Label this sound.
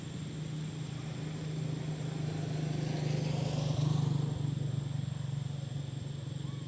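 vehicle engine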